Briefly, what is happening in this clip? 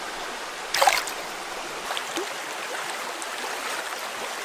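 Small freestone stream rushing steadily over a shallow riffle.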